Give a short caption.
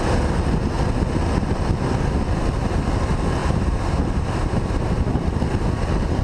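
Go-kart engine running at racing speed, recorded from a camera on the kart. The engine note rises and falls through the corners under heavy wind rush on the microphone.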